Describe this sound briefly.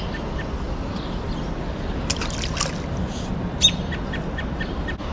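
Steady low outdoor rumble, with a few faint clicks and a light splash of something small dropped into the pond.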